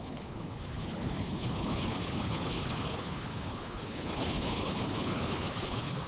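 Ocean surf breaking close by and washing up the sand in a rushing hiss, swelling to its loudest as a wave crashes about four to five seconds in.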